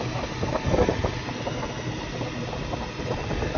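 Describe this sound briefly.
Small clicks and rustles of thin wires and plastic front-panel connectors being handled and pushed onto a PC motherboard's pin header, over a steady background hum and hiss.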